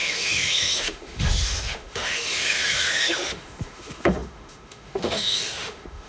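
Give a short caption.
Metal hand plane with a freshly sharpened iron being pushed along the edge of a wooden board.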